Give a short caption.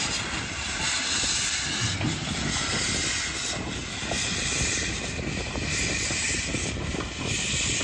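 Small saddle-tank steam locomotive moving slowly.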